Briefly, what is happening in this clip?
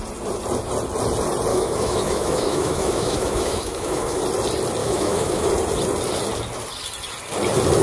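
Garden hose spray nozzle spraying water onto a pickup truck's body panels, rinsing off the soap after the wash. The spray hisses and splashes steadily.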